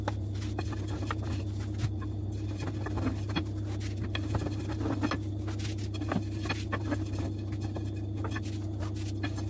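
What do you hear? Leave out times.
Light taps, scrapes and rustles of hands handling rolled-out pizza dough and a wooden rolling pin on a granite countertop, over a steady low hum.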